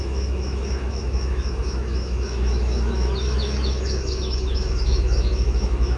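Honey bees buzzing around an open hive box with a frame of bees lifted out, over a steady high insect chirp repeating about four times a second.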